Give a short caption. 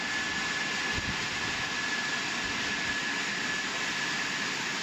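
Golden Boat T12 touchless car wash machine running over a car: a loud, steady rushing noise with a thin, steady high whine running through it.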